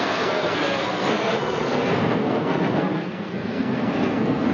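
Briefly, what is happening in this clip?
Two Kawasaki T-4 jet trainers, each with twin turbofan engines, passing overhead and climbing away.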